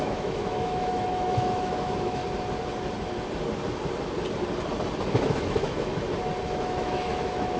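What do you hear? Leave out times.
Passenger express train running at speed, heard from an open coach doorway: a steady, loud rumble of wheels on the track.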